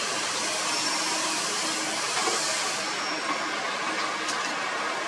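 Kobelco SK200 hydraulic excavator running steadily as it digs, its diesel engine and hydraulics working under load. A higher hiss fades about halfway through, and a couple of short knocks come near the middle.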